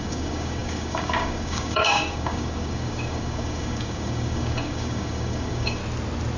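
Fried rice being pushed with a spatula out of a pan into a stainless steel baking pan: soft scrapes, one sharp metal clink about one and a half seconds in, then a few faint ticks.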